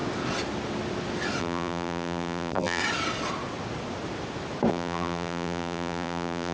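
Chef's knife scraping chopped herbs across a wooden cutting board. There are a few short scrapes, then a sharp knock and a longer scrape a little past two seconds in, and another sharp knock of the blade about four seconds in.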